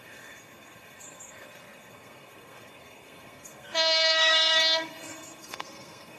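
Indian Railways electric locomotive's air horn sounding one steady-pitched blast of about a second, about halfway through, over a faint steady background hiss. A single sharp click follows shortly after the blast.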